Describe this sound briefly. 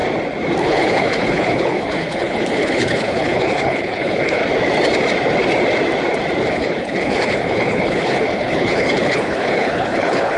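Steady, loud rushing wind noise on a phone microphone muffled inside a life-jacket pocket, with water moving under a wingfoil board in strong wind.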